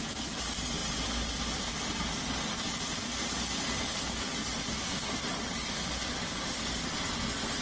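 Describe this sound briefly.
A Weco Zauberlichter handheld Bengal-fire sparkler burning with a steady hiss.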